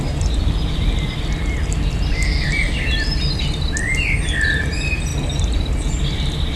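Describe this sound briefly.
Birds chirping, with many short calls, over a steady low outdoor rumble.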